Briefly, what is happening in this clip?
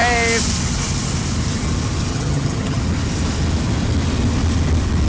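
Union Pacific freight locomotive sounding its multi-chime air horn at a grade crossing.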